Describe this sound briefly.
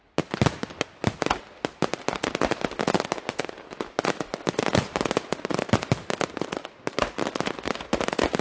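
Professional fireworks display, with aerial shells bursting and comets fired from the ground.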